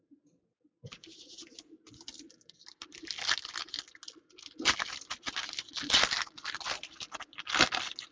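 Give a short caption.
Foil trading-card pack wrapper being torn open and crinkled by hand, in irregular crackling bursts with short pauses.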